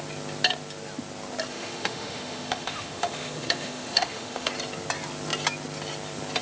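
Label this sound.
clicks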